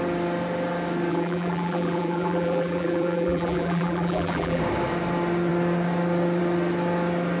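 Hydraulic metal scrap baler running, its hydraulic pump unit giving a steady hum while the ram pushes a compressed bale of metal turnings out of the side discharge. A short hiss and low rumble come about three and a half seconds in.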